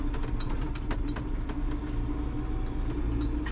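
Tractor engine running steadily under load while pulling a disc harrow across stubble, heard from inside the cab. Sharp clicks and rattles come scattered throughout.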